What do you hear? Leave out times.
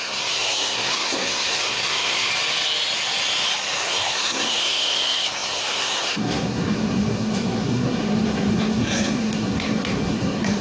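A hand hammer striking red-hot steel on the horn of an anvil in light, irregular blows, the small piece held in tongs.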